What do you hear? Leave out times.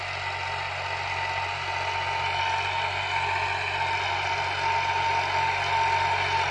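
Farm tractor engine running steadily under load while pulling a disc harrow through field stubble. It grows steadily louder as the tractor approaches.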